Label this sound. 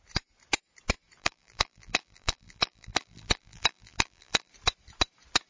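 chisel strikes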